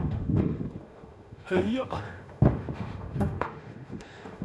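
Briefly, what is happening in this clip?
Hands, knees and feet on corrugated sheet-metal roofing as a person climbs across it: irregular hollow knocks and thumps from the metal sheets.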